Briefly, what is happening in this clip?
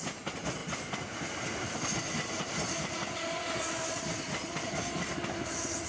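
Amtrak stainless-steel passenger cars rolling past close by, their wheels rushing and clattering over the rails with faint held squealing tones.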